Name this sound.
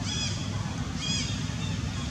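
animal call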